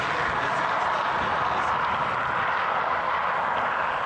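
A car driving on the asphalt road: a steady rush of tyre and engine noise.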